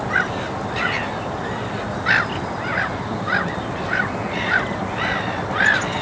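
A rapid series of short, harsh bird calls, about two to three a second and getting louder toward the end, over a steady low background rumble.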